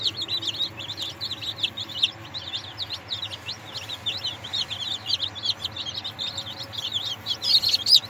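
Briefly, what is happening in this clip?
Newly hatched chicken chicks peeping.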